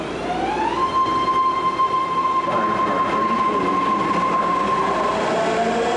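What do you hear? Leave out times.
BART Rohr-built subway train standing with a steady low hum.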